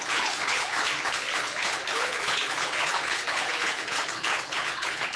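Church congregation applauding, many hands clapping steadily: a praise given at the preacher's call.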